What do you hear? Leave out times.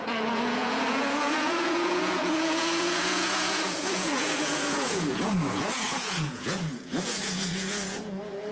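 Ferrari 550 GT's V12 racing uphill at high revs. Its pitch climbs through each gear and drops sharply at the shifts, and there are falling, lower-revving stretches where it brakes and changes down for the bends.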